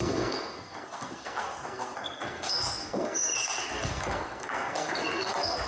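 Table tennis rally: the ball clicking off the bats and the table at an uneven pace, with short high squeaks among the hits.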